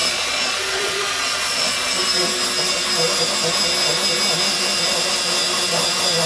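Morphy Richards electric grater-slicer running steadily with a high motor whine while it grates potato that is pressed down into it.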